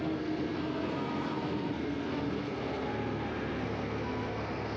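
Four-wheeler (ATV) engine running steadily at speed along a dirt road, mixed with a loud rush of wind and tyre noise; a low engine hum grows stronger about three seconds in.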